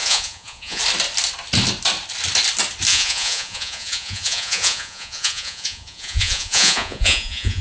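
Parchment paper crackling and rustling on a baking sheet as dough is pressed and shaped on it by hand: a steady run of small crinkles and clicks, with a few soft knocks near the end.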